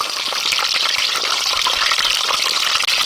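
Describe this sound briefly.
Whole chicken deep-frying in a wok of hot oil.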